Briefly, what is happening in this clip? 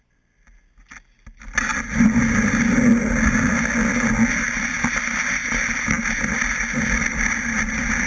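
Snowboard sliding over packed snow, heard through a camera mounted on the board.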